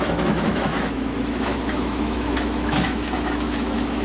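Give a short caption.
Caterpillar 432E backhoe loader's diesel engine running steadily as the backhoe digs, with a few short knocks and rattles.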